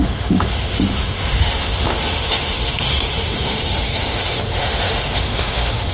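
Wooden decorations being handled on a shelf, giving a few light knocks and taps, the sharpest pair about three seconds in, over a steady low background hum.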